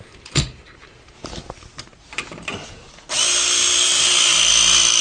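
Clicks and knocks as a pipe press tool's jaws are set on a copper press fitting. About three seconds in, the tool's motor starts and runs with a steady high whine that drops slightly in pitch, crimping the fitting onto the pipe.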